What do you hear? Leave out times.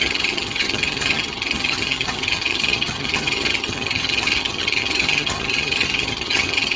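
8 mm film projector running, its film-advance mechanism clattering steadily.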